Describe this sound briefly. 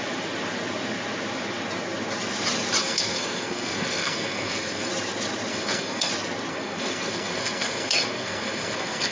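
Glass noodles and scrambled egg sizzling in a steel wok while a metal ladle stirs and scrapes through them.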